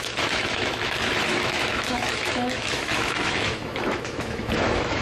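Groceries being unpacked by hand: packaging and bags rustling and crinkling, with several sharp knocks as items are set down on a counter.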